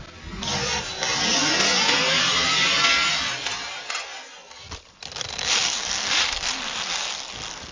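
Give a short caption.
A 3D-printed Alpha 6 RC snowmobile driven in bursts through snow.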